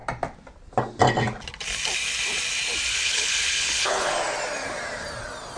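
A few sharp clicks, then a SilverCrest electric hand mixer starts about one and a half seconds in, its beaters whirring through egg batter in a glass bowl. A couple of seconds later the high whirr drops away and the pitch falls steadily as the motor slows.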